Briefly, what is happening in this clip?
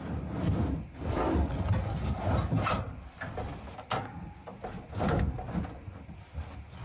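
Old sheet-metal furnace cabinet being worked loose and pulled out of its closet: irregular scraping and rubbing with many sharp knocks and clunks of metal.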